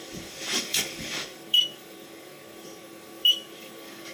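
Rigol DS2072A-S oscilloscope's beeper giving two short high beeps about a second and a half apart as the scope boots normally with its signal generator board removed. A click comes just before the first beep, and a faint steady hum starts up underneath.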